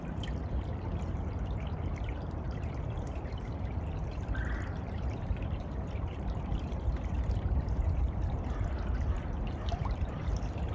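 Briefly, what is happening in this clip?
Shallow brook trickling steadily over a gravel bed.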